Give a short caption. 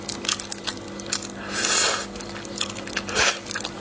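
Close-up eating sounds: wet squishing and smacking of sauce-soaked food in gloved fingers and mouth, with many small clicks and a few louder wet slurps spread through. A steady low hum runs underneath.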